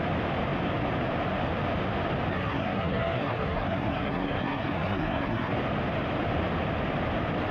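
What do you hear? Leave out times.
Off-road vehicle on the move: a steady, dense rumble and rush of engine, tyre and wind noise that holds without rising or falling in pitch.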